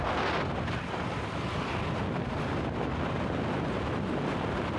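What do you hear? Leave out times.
Wind buffeting the microphone of a motorbike moving along a road, with the bike's running noise underneath.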